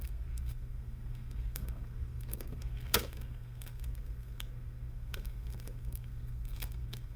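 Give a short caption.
Plastic wrap being peeled and crinkled off a small toy capsule.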